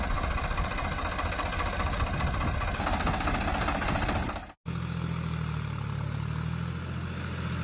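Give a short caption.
Tractor engine sounds cut together in several pieces, running and revving.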